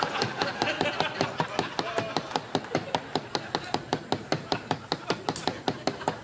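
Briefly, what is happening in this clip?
People laughing during an outtake.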